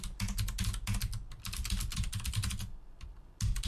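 Typing on a computer keyboard: a run of quick, irregular keystrokes, a brief pause, then a louder key press near the end.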